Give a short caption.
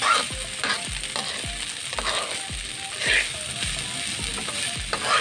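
White corn kernels and onion sautéing in a hot pan, sizzling steadily, with frequent sharp clicks and scrapes of metal tongs stirring and turning them against the pan.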